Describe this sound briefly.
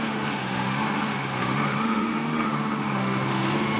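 Sonalika DI 50 RX Sikander tractor's diesel engine running under load while it drives a rotavator through a wet paddy field for puddling.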